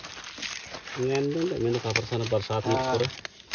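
A person talking over sharp crackles and rustles of dry leaves and twigs as a small kindling fire is being lit and tended.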